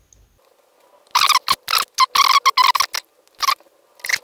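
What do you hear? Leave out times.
Small circuit-board pieces being handled and worked at the bench.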